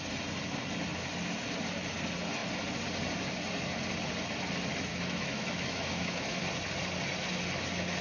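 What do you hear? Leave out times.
Kubota DC-70 combine harvester's diesel engine running steadily under load.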